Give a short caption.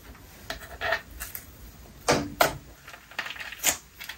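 Slime being worked by hand.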